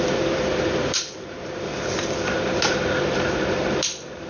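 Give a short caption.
Scattered light clicks and knocks from a full-metal airsoft M4 rifle being handled, with three sharper knocks, over a steady background hum.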